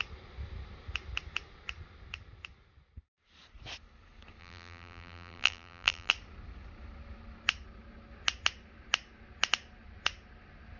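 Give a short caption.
High-voltage spark snapping across the gap of an inline spark tester, fired by an old Mercury outboard ignition's coil and distributor trigger through a switch box.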